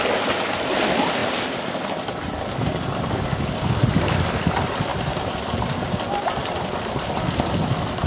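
Water splashing and sloshing as a polar bear swims and paws at a floating plastic toy, over a low, uneven rumble. It is loudest about three and a half seconds in.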